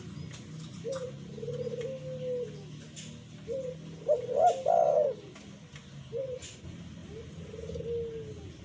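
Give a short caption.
Spotted dove (tekukur) cooing.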